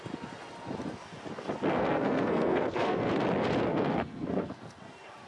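Wind buffeting the microphone, loudest in one long gust from about two seconds in to just past four seconds.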